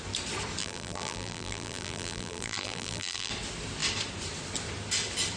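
Ramyeon noodles slurped in two quick loud sucks about two and a half seconds in, with light clicks of metal chopsticks against the metal pot around them.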